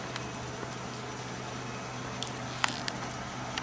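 Steady low hum from a stabled JR West 117 series electric train's onboard equipment, powered up with its lights on. A few sharp clicks, the loudest nearly three seconds in.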